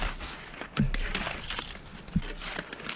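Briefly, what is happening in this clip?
Cross-country skis scraping over snow and wet asphalt, with many sharp clicks of ski-pole tips planting.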